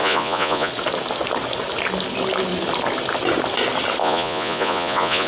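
Mustard gravy bubbling at a boil in a pan, with many small irregular pops.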